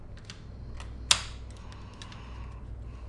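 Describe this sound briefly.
Plastic and metal parts of a Brio insect screen's bottom roller housing clicking and tapping as the skid block and roller are slid and pressed into place: many light clicks with four sharp, louder ones spread through, over a low steady hum.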